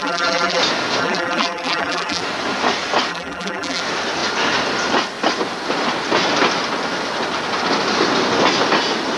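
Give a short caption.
Freight train rolling past close by, its cars' wheels clicking and knocking over the rail joints with a steady rumble and rattle.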